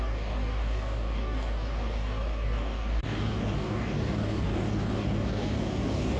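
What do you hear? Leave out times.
Tractor engine running steadily, a low, even hum.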